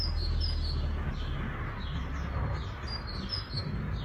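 Small birds chirping in short, high notes that recur every half second or so, over a steady low rumble.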